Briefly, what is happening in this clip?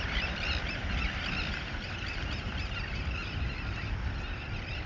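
Dense, continuous chorus of calls from a large flock of seabirds, over a low rumble of wind on the microphone.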